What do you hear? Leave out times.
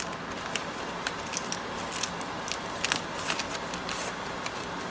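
Crumpled aluminium foil crinkling and crackling in irregular bursts as hands pinch and unfold the edges of a foil packet, over a steady background hum.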